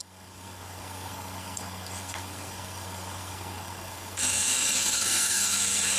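Pololu Zumo tracked robot's small geared DC motors starting suddenly about four seconds in, with a mostly high-pitched whir as the robot spins in place under a step command from zero to 100 PWM counts. The motors are struggling to hold a constant angular velocity.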